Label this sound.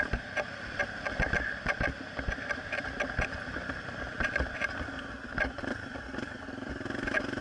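motorcycle engine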